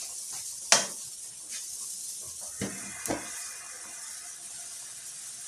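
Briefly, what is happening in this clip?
Broth of fish soup simmering in a steel wok on the stove, a steady hiss, with sharp clinks of a metal ladle against the wok scattered through it.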